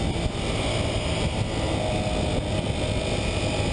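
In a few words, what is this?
motorcycle engine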